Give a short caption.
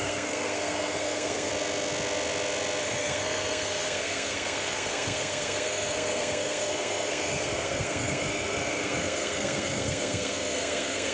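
FERM bench grinder running with a steady electric hum and whine while its wheel polishes a part held against it by a robot.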